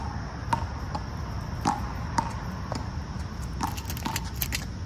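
Squirrel picking through a metal tray of in-shell peanuts: irregular sharp clicks and clinks of shells against the tin, turning into denser, crackly crunching in the second half as it bites into the shells.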